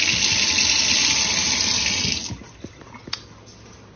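Kitchen faucet running water into a stainless steel sink, then shut off about two and a half seconds in. A couple of faint knocks follow.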